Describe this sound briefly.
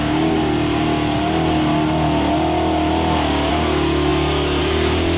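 Mud bog truck's engine running hard at high revs as a square-body Chevrolet pickup churns through a mud pit, its pitch holding high and steady with small wavers.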